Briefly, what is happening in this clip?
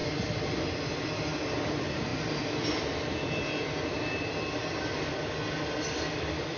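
Freight train cars of a domestic intermodal train rolling past close by: a steady rumble and clatter of steel wheels on rail.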